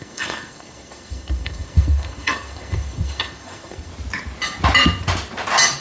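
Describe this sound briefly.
Knives and forks clinking and scraping on dinner plates as people eat at a table.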